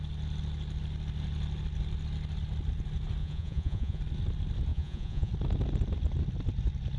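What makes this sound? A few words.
airplane engine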